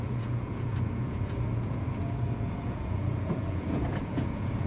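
A steady low motor hum, with several sharp clicks near the start and a few more about four seconds in.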